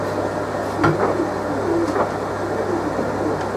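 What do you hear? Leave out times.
Hands rubbing lard and fresh yeast into dry bread flour in a plastic mixing bowl: soft rustling and scraping.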